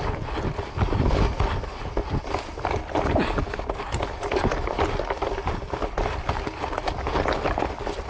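Electric mountain bike rattling over a rough track: a dense run of irregular knocks and clatters from the tyres and frame.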